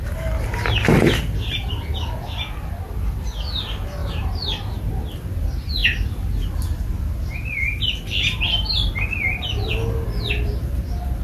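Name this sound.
bird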